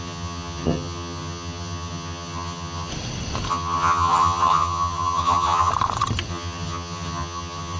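Water poured in a thin stream from a gooseneck kettle into an enamel mug for about three seconds midway, over steady high insect chirring. A single light knock comes about half a second in.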